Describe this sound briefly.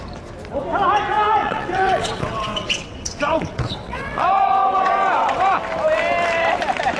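Men's voices calling out across an outdoor football pitch during play, with a few sharp thuds of the football being kicked and bouncing.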